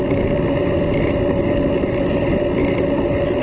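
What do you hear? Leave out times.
Wind and tyre noise picked up by a bicycle-mounted action camera riding at speed on asphalt.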